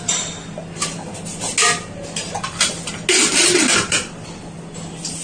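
Metal cookware clinking and clattering: a few separate knocks, the loudest about one and a half seconds in, then a louder run of clattering between three and four seconds in.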